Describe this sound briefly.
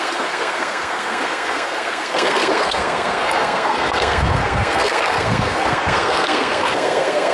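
Shallow river running steadily over stones.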